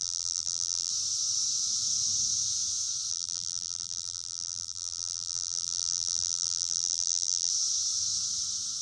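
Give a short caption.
Chorus of 17-year periodical cicadas.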